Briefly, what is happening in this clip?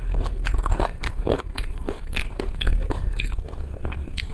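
Close-miked chewing and crunching of crisp fuchka (panipuri) shells: irregular crackly crunches and mouth sounds throughout.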